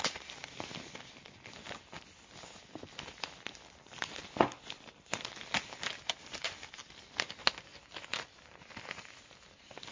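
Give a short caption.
Facial-threading thread twisted and snapped right at the microphone by gloved hands: quick irregular ticks and small snaps over a soft rustle and crinkle of the gloves.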